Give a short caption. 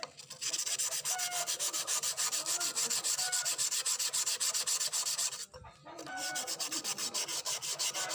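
Rapid back-and-forth scrubbing of a rusty steel knife blade by hand against an abrasive, a fast rasping hiss as the rust is worn off.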